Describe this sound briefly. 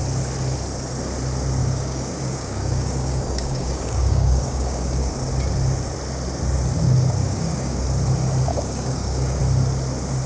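Steady river ambience: shallow water running, with a continuous high-pitched cicada chorus from the trees.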